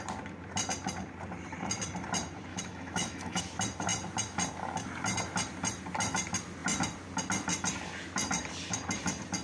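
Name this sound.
rattling objects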